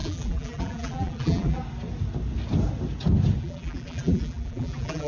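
Low background voices with a few sharp knocks and taps from drywall being pushed up against the ceiling.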